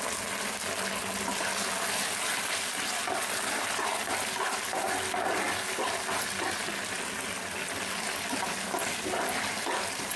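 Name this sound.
frying pan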